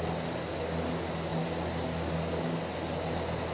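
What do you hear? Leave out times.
Large car-wash brushes spinning: a steady whirring whoosh of bristles through the air over a low motor hum.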